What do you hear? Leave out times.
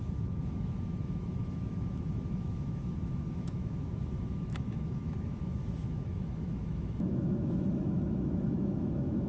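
Steady low rumble of a Boeing 777-300ER cabin in flight, with a faint steady whine.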